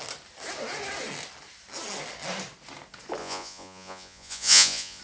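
A nylon backpack and its straps being handled: rustling and scraping of fabric and buckles, with a short, loud rasp near the end.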